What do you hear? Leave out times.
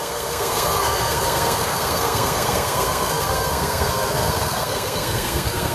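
Refrigeration condensing unit running steadily, compressor and condenser fan with a low hum and a thin steady whine. It runs with its stuck-open high pressure switch jumpered out.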